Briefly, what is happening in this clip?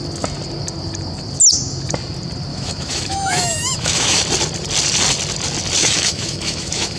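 Young long-tailed macaques foraging on gravel.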